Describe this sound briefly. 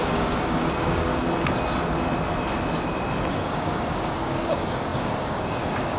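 Small birds chirping and whistling in short high calls, some falling slightly in pitch, over steady outdoor background noise, with a couple of sharp clicks.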